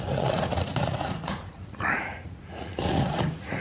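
The blade of a Victorinox Huntsman Swiss Army knife slitting packing tape along the seam of a cardboard box, in irregular scraping strokes.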